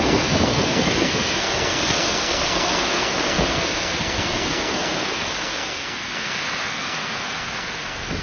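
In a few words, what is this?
rain and wind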